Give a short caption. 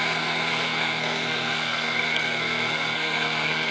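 ATV engine running steadily at trail speed, a constant drone with a whine above it.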